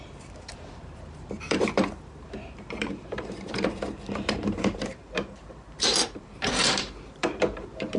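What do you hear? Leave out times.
Small plastic Playmobil pieces clicking and tapping as they are set into a plastic doll house: irregular light clicks.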